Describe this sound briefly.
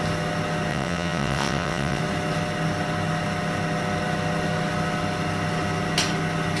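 Steady hum of room equipment: several steady tones over a low drone.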